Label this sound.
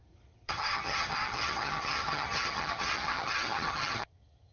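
hand saw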